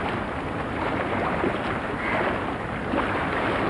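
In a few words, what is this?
river water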